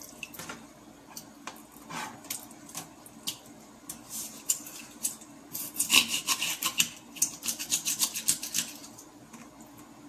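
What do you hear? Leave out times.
Knife scraping and cutting a small fish on a cutting board while it is cleaned: scattered wet scrapes, squishes, clicks and taps.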